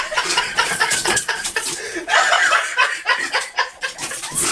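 People chuckling and laughing in short bursts.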